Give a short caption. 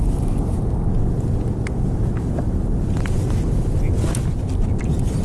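Wind buffeting the camera microphone on open water: a steady low rumble, with a few faint scattered ticks over it.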